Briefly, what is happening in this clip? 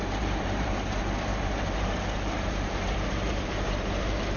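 Miniature model wheat thresher running steadily while threshing wheat: a continuous, even mechanical hum from its drive, belts and spinning drum.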